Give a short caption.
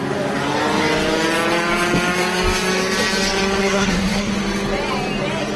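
Several Rotax 125cc two-stroke kart engines running at racing speed, their pitch rising and falling as the karts accelerate and pass by.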